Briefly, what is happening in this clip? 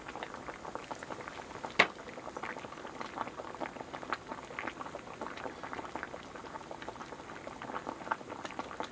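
Pot of water boiling steadily, a dense bubbling crackle of small pops.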